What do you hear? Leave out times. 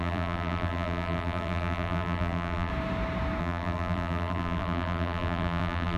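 Steady aircraft noise at an airport: an even drone with a constant high-pitched whine, unchanging throughout.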